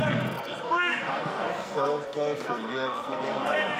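Indistinct men's voices talking and calling out, with a dull thump right at the start.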